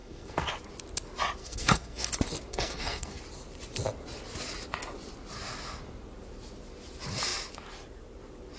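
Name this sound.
dog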